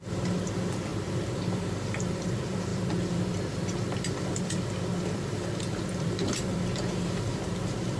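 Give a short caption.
Battered chikuwa deep-frying in a pan of oil: a steady sizzle, with occasional sharp clicks of metal tongs against the pan as the pieces are turned.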